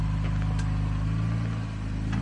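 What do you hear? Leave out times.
Jeep engine running at low crawling speed on a rocky trail, with a few sharp clicks.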